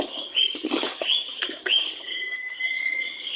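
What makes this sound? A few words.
animal call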